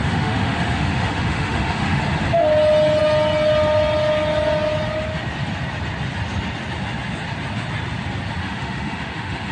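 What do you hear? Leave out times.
A freight train of BCNHA covered wagons, hauled by a WAG-9HC electric locomotive, running past with a steady rumble of wheels on rail.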